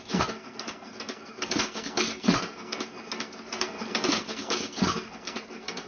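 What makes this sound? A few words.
stationary engine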